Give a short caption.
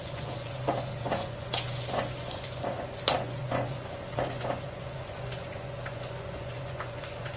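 Ginger and garlic sizzling in hot mustard oil in a kadhai, stirred with a metal slotted spatula that scrapes and taps against the pan at irregular moments.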